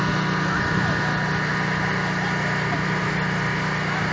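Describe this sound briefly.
A steady motor drone with a constant low hum, under faint chatter of people.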